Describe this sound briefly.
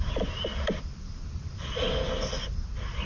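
Ford 6.7 Powerstroke V8 turbo-diesel idling after a cold start: a steady low rumble, with louder, hissier stretches that cut in and out abruptly several times.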